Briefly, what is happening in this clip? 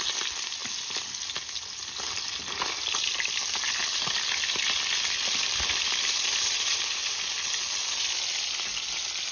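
Whole fish sizzling as they fry in hot oil in a wok: a steady, dense crackling hiss, with a few sharp clicks and light knocks.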